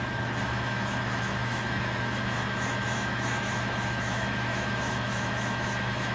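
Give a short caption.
Graphite pencil scratching on sketchbook paper in a run of short, repeated sketching strokes. Beneath it runs a steady low hum with a faint high whine.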